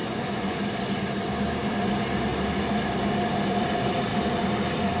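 Great Eastern E4 2-4-0 steam locomotive, a steady rumbling hiss with no clear beat that grows a little louder over the first few seconds.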